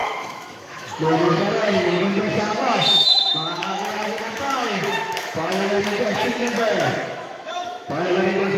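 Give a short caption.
Mostly a man talking, echoing in a large hall.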